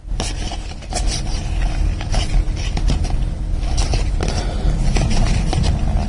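Soft rustle and scrape of 2021 Topps baseball cards being slid one behind another through a hand-held stack, with small ticks of card edges and one sharper click a little over two and a half seconds in.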